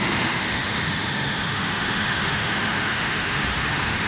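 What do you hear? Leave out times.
Factory-hall background noise.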